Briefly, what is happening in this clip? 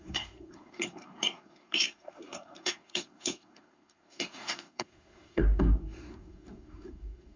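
Kitchen food-preparation sounds.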